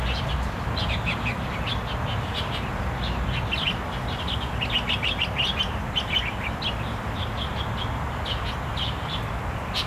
Huanhe W. Rd., Banqiao Dist., New Taipei City - Wetlands
Wetland, Bird calls
Rode NT4+Zoom H4n